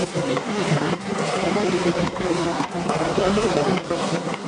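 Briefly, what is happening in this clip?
KA Lodaya passenger train passing on the crossing track.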